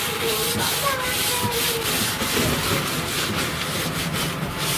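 A paintbrush rubbing over bare wood in repeated, irregular strokes, working wood impregnant into an old window frame.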